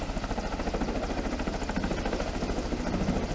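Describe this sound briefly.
Kamov coaxial-rotor helicopter hovering low and setting down on a flight deck: a loud, steady din of its rotors and turbine engines, heaviest as it nears the deck.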